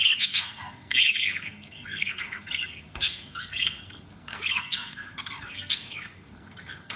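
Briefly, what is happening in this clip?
Budgerigars chirping and chattering in quick short calls and squawks.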